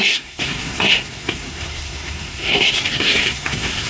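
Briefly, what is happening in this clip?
Spices, dried chilies and lemongrass sizzling in hot oil in a stainless steel wok while a metal ladle stirs them, scraping and clinking against the wok.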